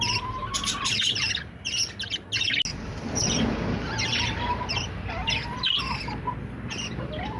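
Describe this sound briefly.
Small caged birds chirping and twittering continuously, a dense run of short high chirps with occasional rising whistled notes.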